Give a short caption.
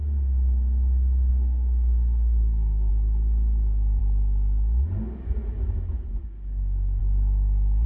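BMW E46 328i's 2.8-litre straight-six running through its exhaust, heard close at the rear of the car.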